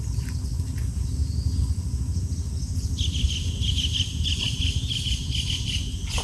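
Steady low outdoor rumble, with a high, rapid chirping call from a small creature starting about three and a half seconds in and lasting about three seconds. A short swish sweeps down near the end.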